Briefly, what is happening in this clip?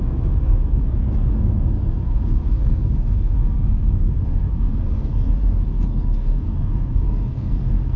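Dacia Duster's 1.2 TCe turbocharged four-cylinder petrol engine and tyres heard from inside the cabin while driving at town speeds: a steady low rumble of engine and road noise.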